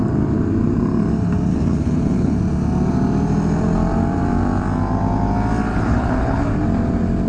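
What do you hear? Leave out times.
KTM Super Duke V-twin motorcycle engine under way.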